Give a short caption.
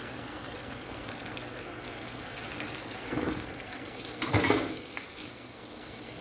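Marinated chicken pieces sizzling steadily in a frying pan, with a slotted spatula scraping and knocking against the pan several times as the pieces are turned.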